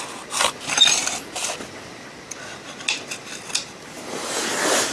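Handling noise from a capacitor and a loudspeaker driver being moved about: light rustles and a few sharp little clicks, two of them about half a second apart just past the middle, as the capacitor's wire leads are brought against the speaker's terminal strip. A soft rustling swell follows near the end.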